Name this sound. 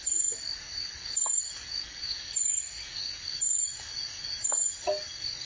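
insects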